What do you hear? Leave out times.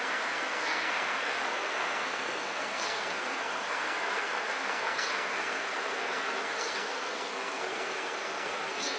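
Steady outdoor background noise at a closed railway level crossing.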